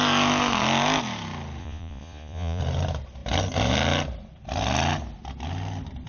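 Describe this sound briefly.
Small mud-bog pickup's engine revving hard as it churns through deep mud, its pitch rising and falling with the throttle.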